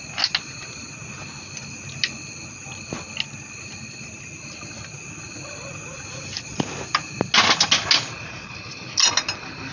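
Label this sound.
metal parts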